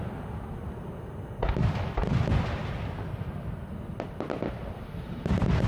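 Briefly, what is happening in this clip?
Aerial firework shells bursting one after another in a display finale: deep booms that rumble and echo, with sharp reports and crackling between them.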